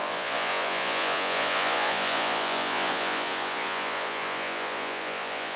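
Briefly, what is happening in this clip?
Small waves breaking and washing up on a sandy beach.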